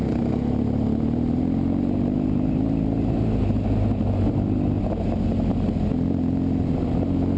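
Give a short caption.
BMW R1200 GS boxer twin engine running on the move, heard on board, its pitch rising and falling over and over as the throttle is opened and closed, over a steady rumble.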